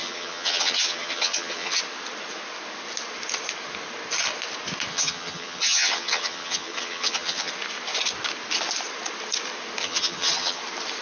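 Trading cards and plastic card sleeves being handled, with one card slid into a sleeve: scattered light clicks, crinkles and a few short scrapes.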